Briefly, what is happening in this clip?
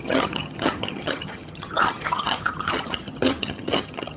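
Close-miked eating with no talking: wet chewing and popping of sea grapes, with many short crisp bites and crunches.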